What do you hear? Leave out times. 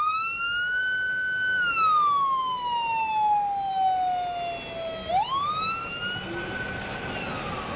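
Police car siren.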